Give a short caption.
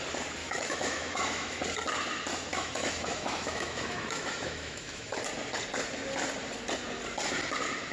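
Pickleball paddles hitting plastic balls: many sharp, hollow pops from several courts, ringing in a large indoor hall, over players' voices.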